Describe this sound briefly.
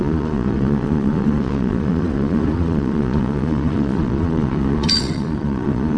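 Steady rushing noise of a propane gas forge burning, with a few light metal clinks.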